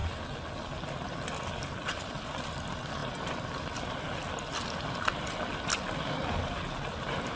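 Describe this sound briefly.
Mandarin orange juice, squeezed by hand through a mesh strainer, trickling and dripping faintly into a stainless skillet of juice, with a few small clicks and taps.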